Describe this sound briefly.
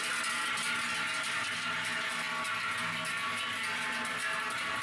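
Many large cowbells carried by marching bell ringers clang continuously, a dense, loud jangle of many overlapping tones.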